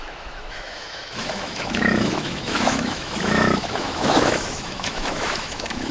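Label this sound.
wild animal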